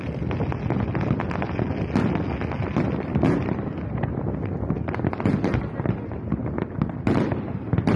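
Aerial fireworks display: a rapid, continuous barrage of shell bursts, many bangs overlapping, with a couple of louder reports near the end.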